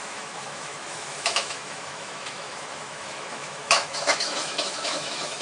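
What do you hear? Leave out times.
A metal ladle scraping and clanking against a wok as fried rice is stir-fried and tossed.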